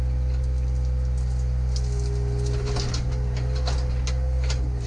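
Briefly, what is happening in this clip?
Excavator diesel engine running steadily under hydraulic load, heard from inside the cab, while the machine tears out buckthorn brush. Scattered cracks and clicks of branches and debris sound throughout.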